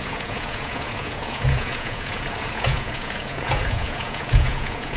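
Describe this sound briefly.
Egg and starch batter frying in plenty of oil in a non-stick pan, a steady sizzle, with a spatula now and then scraping and tapping the pan as the eggs are broken up.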